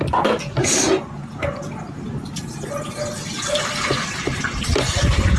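Close-up wet eating sounds: a child picking food from a bowl by hand and chewing, with scattered sharp clicks and smacks.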